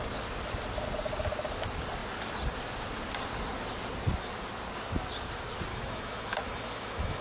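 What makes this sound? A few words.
bee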